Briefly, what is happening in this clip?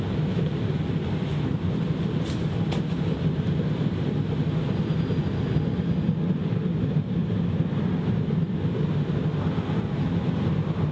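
Gravity-fed waste oil burner with a 12-volt car blower running steadily, its flame and fan making an even, low rushing noise. It is burning on waste oil after being lit on gas.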